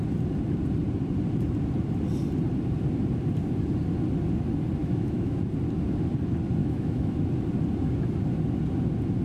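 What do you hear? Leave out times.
Steady in-flight cabin noise of a Boeing 777-300ER: the deep drone of its GE90 engines and the airflow over the fuselage, heard from a window seat over the wing.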